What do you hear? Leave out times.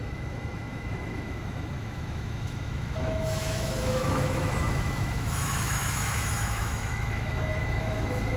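R68 subway train in the station pulling out.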